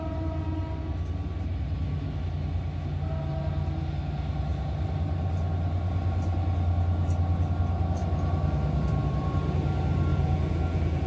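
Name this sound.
diesel locomotive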